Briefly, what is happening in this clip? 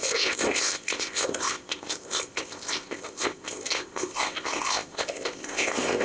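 Close-miked biting and chewing of Chicago-style pepperoni pizza: a dense, irregular run of crisp crunches and mouth sounds.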